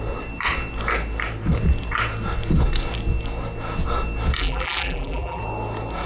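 Irregular short clicks, knocks and scuffs, about ten in all, from a person moving through a room carrying a gun and flashlight, over a faint steady high whine and low hum.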